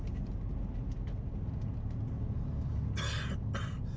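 Vehicle engine and road noise while driving, a steady low drone. About three seconds in come two short bursts of rushing hiss.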